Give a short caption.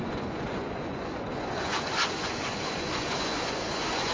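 Loud, steady engine, road and wind noise inside the open-windowed cabin of a 1972 Chevrolet school bus running flat out in a race.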